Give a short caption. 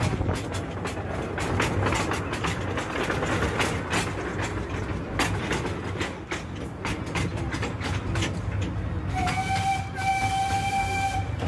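Steam train running, its wheels clattering over the rail joints in a stream of quick clicks over a steady rumble.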